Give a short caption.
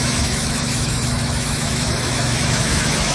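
Pressure washer running steadily: a constant engine hum under the hiss of the water jet spraying stone steps.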